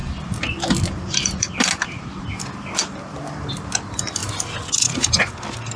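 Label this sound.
ratchet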